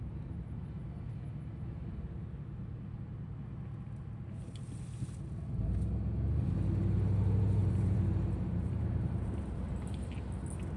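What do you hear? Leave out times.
Car engine and road noise heard from inside the cabin while driving.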